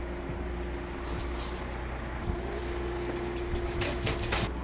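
Truck-mounted crane's engine running steadily, a low drone with a held higher hum over it. A few light clicks and taps come in about one and a half seconds in and again near the end.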